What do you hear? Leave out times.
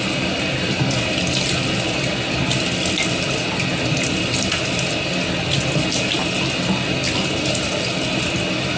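Bathroom sink tap running steadily while face cleanser is rinsed off with the hands, with small splashes and drips throughout.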